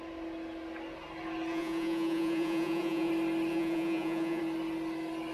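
Rear drivetrain of a 2007 Toyota 4Runner running in gear with the rear wheels spinning free at about 40 mph: a loud, steady hum with one strong tone, growing louder about one and a half seconds in. The hum is the bearing noise the owner is diagnosing; through the stethoscope the wheel bearing sounds quiet, and he traces the noise toward the differential bearings.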